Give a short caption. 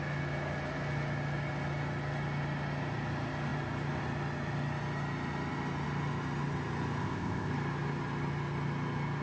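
A small engine runs steadily, an even machine drone.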